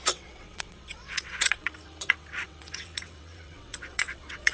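Metal spoon clinking and scraping against a ceramic bowl while stirring potato cubes in mayonnaise: irregular knocks several times a second with soft, wet mixing sounds between them.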